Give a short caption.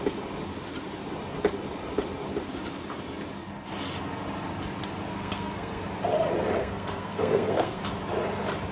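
Small milling machine's spindle running with a steady hum as it drills into a block of aluminium.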